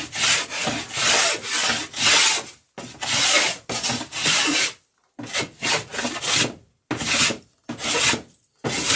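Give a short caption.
Hand plane cutting a bevel along the edge of a wooden garboard plank in repeated push strokes, each a short scraping hiss of shaving wood.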